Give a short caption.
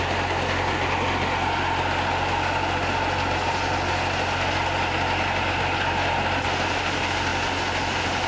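Malwa maize thresher running steadily while shelling corn cobs: a constant low hum under a dense, even mechanical noise.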